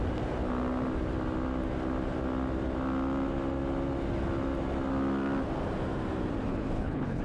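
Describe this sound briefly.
Supermoto motorcycle engine running under way with wind rumble on the microphone.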